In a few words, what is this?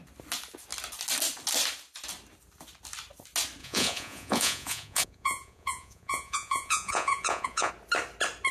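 squeaky toy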